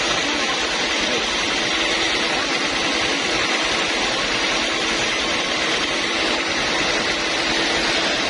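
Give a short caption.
Band sawmill cutting lengthwise through a squared timber beam, a loud, steady machine noise of the running blade and motor.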